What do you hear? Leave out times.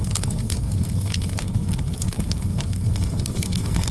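Fireplace fire crackling: irregular sharp pops and snaps over a steady low rumble.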